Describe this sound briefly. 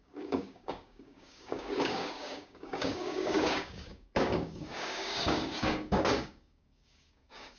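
Cardboard packaging being handled: an outer cardboard sleeve scraped and slid off a model-car display box, with rustling and scattered taps and knocks.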